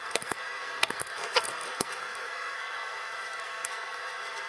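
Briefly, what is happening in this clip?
Spring-loaded desoldering pump used to suck solder off the legs of a smoke detector's piezo beeper.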